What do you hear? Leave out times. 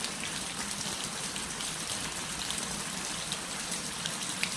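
Rainwater falling from the eaves onto concrete ground: a steady, dense patter of many small drop impacts.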